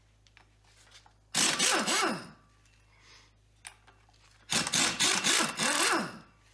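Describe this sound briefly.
Pneumatic impact wrench hammering on the flywheel bolts of a BMW M10 engine, working them loose.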